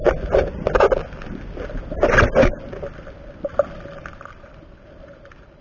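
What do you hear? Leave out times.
Underwater sound picked up by an action camera in a waterproof housing: a run of loud knocks and clatter.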